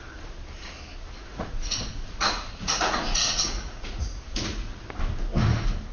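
A duvet rustling and a mattress shifting as a small child rolls across a bed, with a soft thud near the end.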